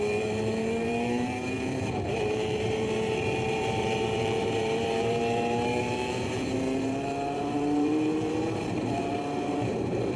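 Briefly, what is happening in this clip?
Two-stroke motorcycle engine revving hard, its pitch climbing through the revs and dropping back several times as it changes gear and eases off. It is a dubbed-on recording, not the bike in the picture.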